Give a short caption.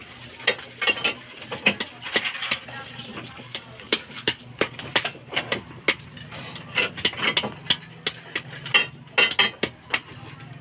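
Hammer striking concrete around a toilet bowl's base, chipping it away to free the toilet for removal.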